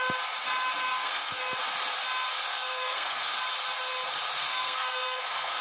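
CNC router spindle carving wood with a small router bit: a steady whine with overtones over the hiss of the bit cutting, with a few faint low knocks in the first two seconds.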